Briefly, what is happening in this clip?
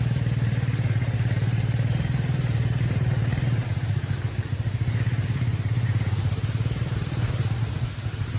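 A small engine running steadily with a low, even hum, with no rise or fall in pitch.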